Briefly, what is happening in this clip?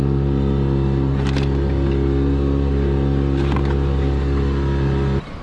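Boat engine droning at steady revs, with a few light knocks over it.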